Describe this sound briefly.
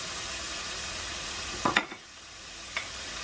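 Pork cubes sizzling in oil in a nonstick frying pan with a steady hiss.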